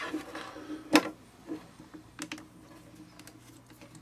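Hands handling a small plastic speaker housing: one sharp click about a second in, then a few faint ticks, over a faint steady low hum.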